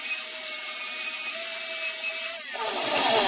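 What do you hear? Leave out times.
Angle grinder with a wire wheel running at speed against a steel axe head, a steady high whine.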